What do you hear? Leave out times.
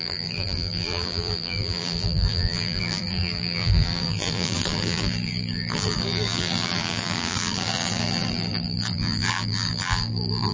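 Insects trilling steadily at one high pitch, under scattered rustles and taps of drawing paper being handled.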